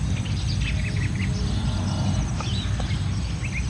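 Small birds chirping now and then over a low steady rumble.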